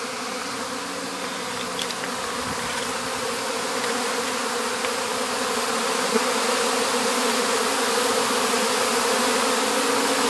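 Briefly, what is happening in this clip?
A honey bee swarm buzzing: a steady drone of many bees in flight around the cluster, getting gradually louder.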